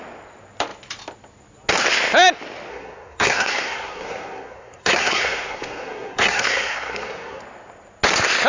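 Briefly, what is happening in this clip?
Competition gunfire at steel targets.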